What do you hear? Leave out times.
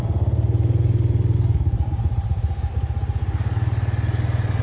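Motorcycle engine running at a steady, slow cruise, heard from the rider's seat as a constant low hum.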